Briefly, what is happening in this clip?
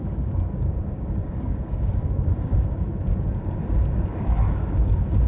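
Road noise inside a moving car's cabin: a steady low rumble of engine and tyres.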